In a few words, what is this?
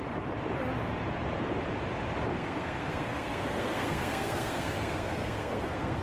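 tunnel noise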